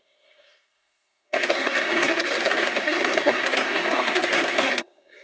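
A small electric kitchen appliance motor runs steadily with a hum for about three and a half seconds, starting and stopping abruptly.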